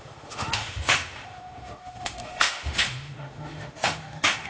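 Whips cracking: several sharp cracks at irregular intervals, loudest near the end.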